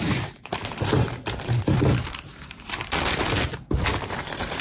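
Packaging crinkling and rustling as it is handled and opened, with two louder bumps about one and two seconds in.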